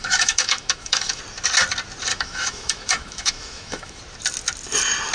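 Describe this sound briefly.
Hands working on a small sheet-metal electrical box and its wiring: scattered metallic clicks and light rattles.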